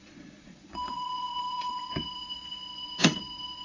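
A few knocks and clicks of equipment being handled. Then, about a second in, a steady single-pitch test tone from an audio oscillator comes on and holds, with one sharp click near the end. The tone is being fed in to set the CB transmitter's FM deviation.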